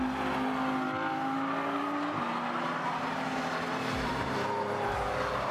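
Track cars passing at speed, engines running hard at high revs; the main engine note steps down in pitch about two and a half seconds in.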